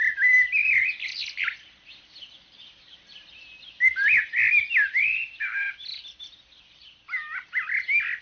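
A songbird singing short, quick warbled phrases in three bursts a couple of seconds apart.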